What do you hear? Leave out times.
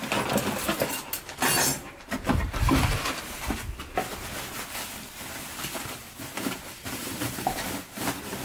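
An outdoor light fixture being unpacked by hand from its cardboard box and plastic bag.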